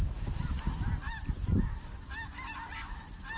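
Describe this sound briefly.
A large flock of geese honking, many overlapping calls going on continuously.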